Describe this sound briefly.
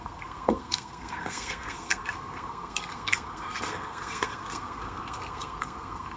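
Close-up mouth sounds of eating a spicy braised rabbit head by hand: wet lip smacks, sucking and chewing.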